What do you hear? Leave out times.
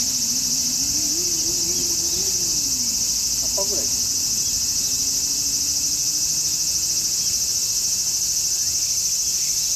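Steady, high-pitched insect chorus that carries on without a break.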